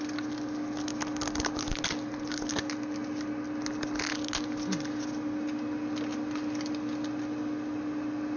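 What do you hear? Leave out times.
Steady hum of a running Ninja air fryer's fan.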